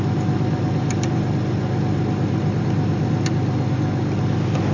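The 1986 Chevy S10's 2.8-litre V6 idling steadily, heard from inside the cab, with a few faint clicks about a second in and again at about three and a half seconds.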